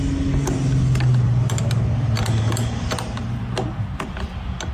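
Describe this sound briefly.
Irregular small metallic clicks and taps of a wrench and nut on a lawn tractor's battery terminal bolt as the negative cable is tightened.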